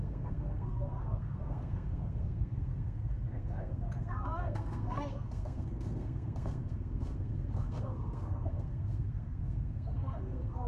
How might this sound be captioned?
Soundscapes > Urban
Chợ Mương Trâu Sáng - Market Morning
Sound in market Chợ Mương Trâu in morning. Record use iPhone 7 Plus 2024.11.27 06:24
sell, market, crowd, people